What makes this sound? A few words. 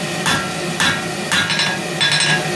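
hammer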